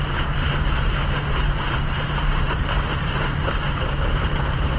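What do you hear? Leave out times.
Irrigation main line being flushed: water rushing and splashing steadily out of an open pipe riser onto wet ground, over a steady low rumble.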